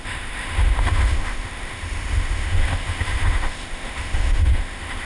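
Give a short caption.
Downhill mountain bike rolling over a snowy trail.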